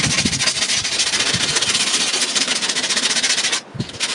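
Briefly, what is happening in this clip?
Hand-sanding a wooden knife handle with abrasive paper: a steady scratchy hiss of sandpaper rubbing back and forth over the wood, broken by a few brief pauses.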